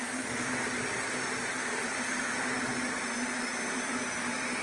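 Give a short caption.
Electric marble grinding and polishing machine running steadily, its abrasive pad grinding wet marble: a constant motor hum under a grinding hiss.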